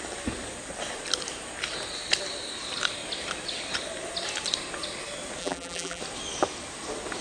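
Close-miked eating by hand: chewing and wet mouth sounds as fingers mix rice with curry, heard as scattered soft clicks.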